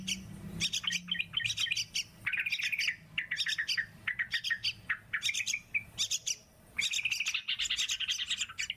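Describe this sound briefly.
Yellow-vented bulbuls calling in a noisy, unbroken run of rapid chattering notes: a bulbul lure call.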